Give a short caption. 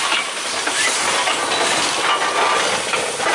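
8-ton Buffalo-Springfield steam roller under way, its steam engine hissing steadily with a few irregular knocks and clanks.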